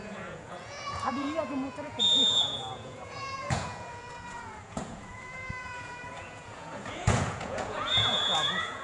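A volleyball rally on an outdoor court: a short shrill whistle blast, two sharp smacks of hands hitting the ball (the second, in the middle of the rally, the loudest), and a second whistle blast near the end, with players and spectators shouting throughout.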